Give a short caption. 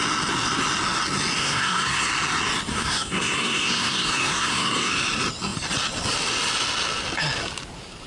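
Portable gas burner on a screw-on gas canister, hissing steadily as its flame singes the last down off a plucked drake.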